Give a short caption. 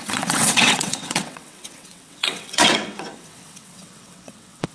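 Thin kindling sticks being stacked by hand into a tower in a fireplace: wood clattering and scraping against wood and on the ash bed.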